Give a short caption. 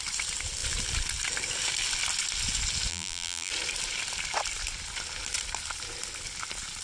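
Eggs frying in a hot square pan: a steady sizzle with scattered sharp pops and crackles, broken by a few sudden cuts.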